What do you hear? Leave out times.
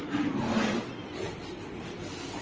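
A broad steel putty blade scrapes wall putty across a wall in repeated irregular strokes, with a rasping scrape on each pass.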